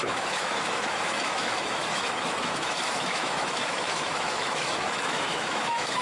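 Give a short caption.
Talyllyn Railway narrow-gauge steam train running along the rails: a steady rumble and rattle of wheels and carriages.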